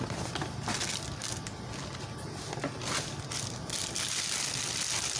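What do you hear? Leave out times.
Packaging being handled: a cardboard box opened and a plastic bag crinkled and pulled off a small heat gun, in irregular bursts of rustling with sharp clicks.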